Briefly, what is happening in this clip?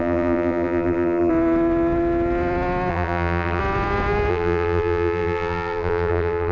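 Honda CBR600RR's inline-four engine at full throttle.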